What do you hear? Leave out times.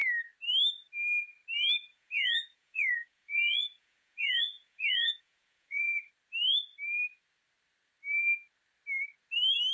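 A João-pinto troupial singing.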